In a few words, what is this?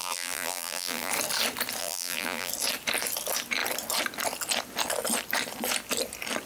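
chewing food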